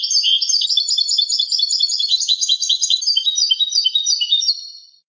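European goldfinch singing: a fast, continuous run of short, high notes that starts abruptly and fades out about five seconds in.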